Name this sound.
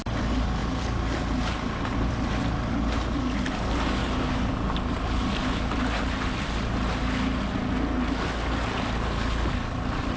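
outboard motor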